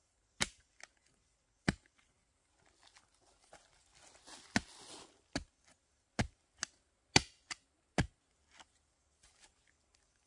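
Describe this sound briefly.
A short-handled digging tool chopping into soil around a bamboo shoot.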